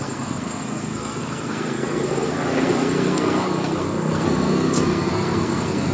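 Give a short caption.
Outdoor ambience.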